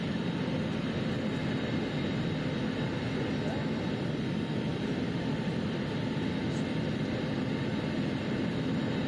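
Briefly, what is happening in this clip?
Cabin noise of an Airbus A320neo's CFM LEAP-1A engines and airflow on final approach: a steady rushing roar with faint engine whine tones.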